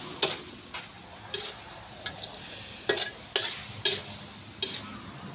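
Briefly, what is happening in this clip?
Stir-fry of mixed seafood and onion sizzling in a large metal wok.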